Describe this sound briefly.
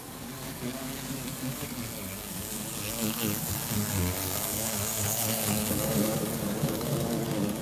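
Märklin Z scale model train running on the track.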